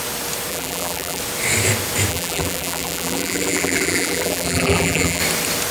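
Handling of tools on a sheet of plywood: a few light knocks about two seconds in, then a longer rasping rub with a louder knock near the end.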